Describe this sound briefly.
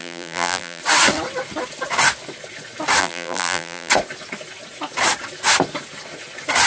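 A large knife slicing thin rounds off a thick, layered plant stalk against a wooden block.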